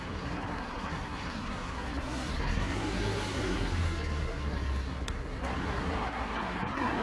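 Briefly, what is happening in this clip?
Road traffic noise.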